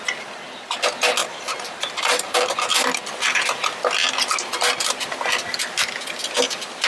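Irregular plastic clicks, taps and knocks from the APC Back-UPS RS 600's plastic casing as its top cover is fitted back onto the case and the unit is tipped over by hand. The clicks start about half a second in.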